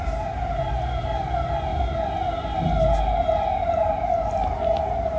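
A siren, a pitched tone that warbles up and down in a repeating pattern, over a low rumble.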